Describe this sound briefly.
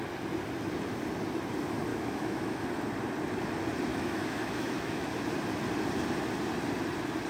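Small sea waves breaking and washing up over a sandy beach, a steady surf that swells and eases in slow surges.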